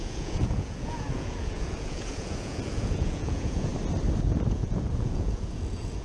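Surf breaking and washing over rocky shoreline, mixed with heavy wind buffeting the microphone as a steady, rough low rumble.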